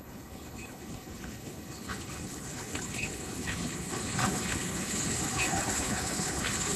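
Steady low outdoor background rumble, growing slightly louder, with scattered short high chirps and clicks. From about four and a half seconds in, a faint hum made of several steady tones joins it.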